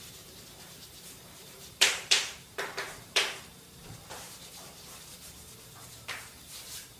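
Chalk writing on a blackboard: sharp taps and short scratches of the chalk, loudest in a quick run of about five strokes between two and three and a half seconds in, softer strokes later. A low steady room hum runs underneath.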